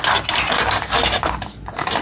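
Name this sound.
plastic case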